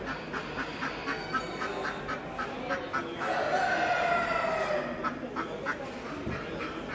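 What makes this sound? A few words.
rooster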